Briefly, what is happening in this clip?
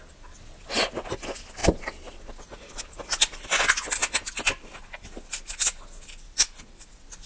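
Shell of a large cooked prawn cracking and crinkling as it is peeled by hand: irregular crackles and snaps, a few of them louder.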